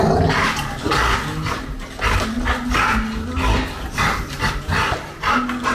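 Dog growling in rough play, with a string of short, noisy snarling bursts as it lunges and mouths.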